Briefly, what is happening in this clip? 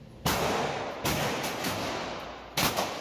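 9mm Canik TP9 Elite SC pistol fired slowly shot by shot, roughly fifteen shots at an uneven pace with short gaps, some in quick pairs. Each shot is a sharp crack that rings out in the enclosed indoor range.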